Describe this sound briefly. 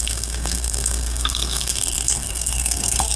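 Close-miked wet chewing and mouth smacking, with many small irregular clicks and crunches from eating grilled fruit, over a steady low hum.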